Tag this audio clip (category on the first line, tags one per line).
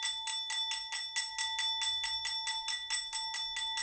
Sound effects > Other
Rode
indoor
individual
single
XY
stemware
clinging
NT5
person
cling
wine-glass
glass
solo-crowd
applause
Tascam
FR-AV2